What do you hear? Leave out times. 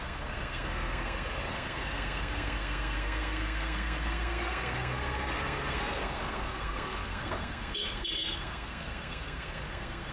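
Motor vehicle engine and road noise running steadily, with horns honking.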